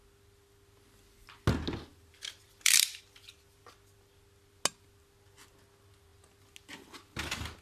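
Hard plastic tool case being handled and set down on a wooden workbench: a dull thunk about one and a half seconds in, a short scrape about a second later, a sharp click about four and a half seconds in, and another thunk near the end.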